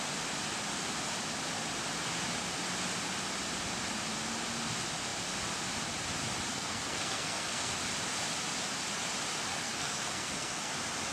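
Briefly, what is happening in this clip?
Whitewater of a river standing wave rushing steadily, a loud even roar of churning water.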